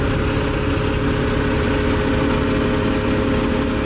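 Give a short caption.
Mack MP7 inline-six diesel of a side-loader garbage truck idling steadily, heard inside the cab.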